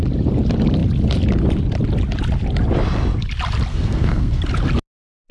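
Wind buffeting the microphone over water sloshing and splashing as a hooked fish is scooped into a rubber landing net, with many short splashes throughout. The sound cuts out completely for about half a second near the end.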